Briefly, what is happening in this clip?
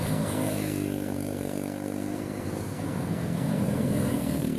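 Go-kart clone engines (small single-cylinder four-stroke motors) running hard as several karts race past, the engine pitch rising and falling with throttle.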